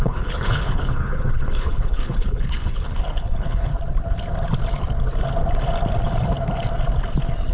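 Wind buffeting a handheld camera's microphone, a loud uneven low rumble. A faint steady hum comes in about three seconds in.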